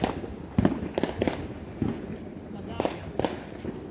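Fireworks and firecrackers going off in sharp, irregular pops and bangs, about eight of them in four seconds, with the loudest about a second in.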